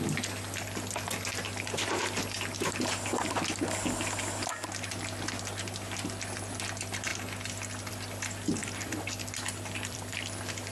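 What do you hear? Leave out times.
Cavalier King Charles Spaniel puppies eating from a shared food bowl: irregular small clicks and chewing noises at the bowl, over a steady low hum.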